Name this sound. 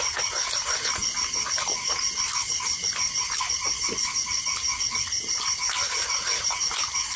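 frog chorus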